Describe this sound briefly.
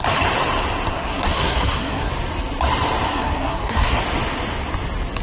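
Badminton rally.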